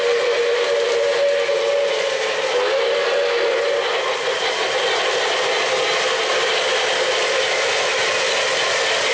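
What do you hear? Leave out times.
O-gauge model trains running on three-rail track, a steady rumble of wheels and motors.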